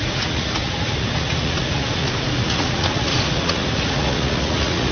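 Steady outdoor background noise, a low rumble with a hiss over it, broken by a few faint clicks.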